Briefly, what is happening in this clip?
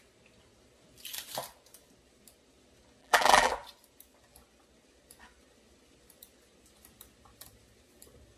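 Kitchen knife work on a wooden cutting board.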